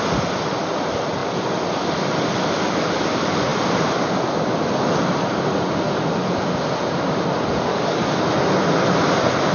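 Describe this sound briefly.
Heavy typhoon surf breaking over rocks and a concrete breakwater: a continuous rush of churning water that swells and eases as the waves break, with wind buffeting the microphone.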